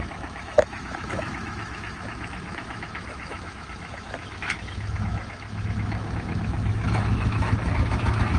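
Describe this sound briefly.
Tata Ace mini truck's small diesel engine idling steadily, growing louder and softer in stretches.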